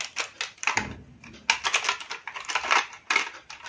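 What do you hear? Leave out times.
Irregular small clicks and rattles of makeup items and brushes being handled in a makeup box.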